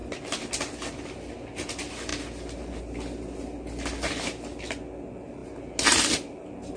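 Light scattered clicks and rustles of food being handled, then a brief loud crackle about five and a half seconds in as a crisp piece of guobaorou (Chinese fried sweet-and-sour pork) is torn apart by hand.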